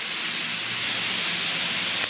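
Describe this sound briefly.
Model trains running on a layout: a steady rolling hiss and rattle of small metal wheels on rails over a faint low motor hum.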